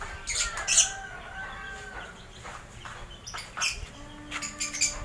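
Birds chirping: many short calls throughout, with a few sharp clicks.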